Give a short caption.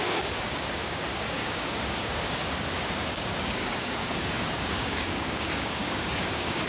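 Steady rush of a mountain stream in a rocky gorge.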